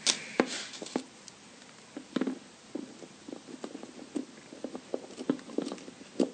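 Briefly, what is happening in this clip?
Close handling noises as fingers fit a small toy halter onto a plastic horse figurine.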